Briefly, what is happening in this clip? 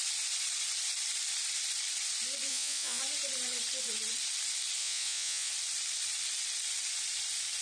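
Boiled baby potatoes frying in hot mustard oil in a kadai, a steady loud sizzle that slowly eases as the oil settles around them.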